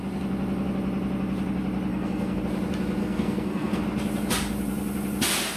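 Factory machinery running with a steady low hum, joined by a short burst of air hiss about four and a half seconds in and a longer one near the end.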